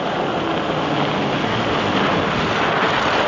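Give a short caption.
Fat bike with 4.8-inch knobby tyres rolling in fast on a frozen road under hard disc braking: a tyre hum that falls in pitch as the bike slows and grows louder as it nears.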